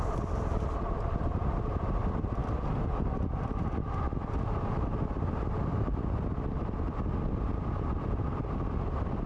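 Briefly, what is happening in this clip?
Steady wind rush on the microphone with tyre and drivetrain noise from an e-bike riding at speed downhill.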